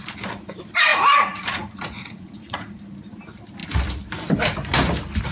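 A dog gives two short, high-pitched barks about half a second in. Near the end come scuffling and a sharp knock as the dogs push through a metal screen door.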